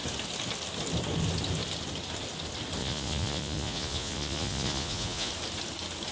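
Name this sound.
rain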